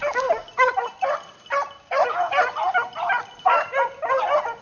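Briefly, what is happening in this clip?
A pack of beagles baying on a rabbit's trail, many voices overlapping.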